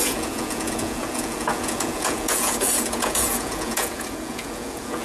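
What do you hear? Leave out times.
Metal spoon stirring a pot of simmering broth, clinking and scraping against the stainless steel pot many times at an uneven pace, over a steady hiss from the hot liquid.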